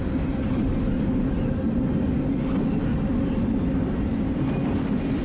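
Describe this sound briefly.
CSX double-stack intermodal well cars rolling past at steady speed, a loud continuous run of steel wheels on rail with a steady low hum.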